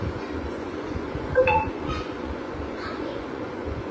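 A short, bright chime of a few clear ringing tones about one and a half seconds in, with a couple of fainter tinkles after it, over a steady low background hum.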